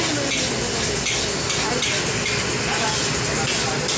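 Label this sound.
wok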